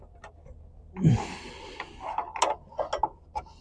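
Light clicks and taps of hands handling the metal roof-rack crossbar and the solar panel's wiring, with a short rustle about a second in and four or five separate sharp clicks in the second half.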